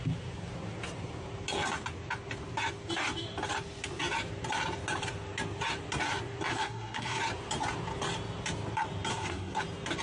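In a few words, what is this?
spoon and pan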